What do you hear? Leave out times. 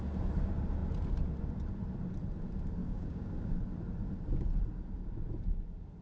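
Car road noise heard from inside the cabin while driving.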